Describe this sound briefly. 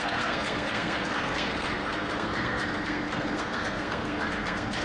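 Scattered hand clapping from a small crowd, irregular sharp claps over a steady low hum.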